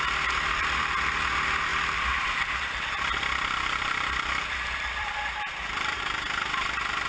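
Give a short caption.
Kart engine running at speed, heard close up from onboard, under a steady rushing noise.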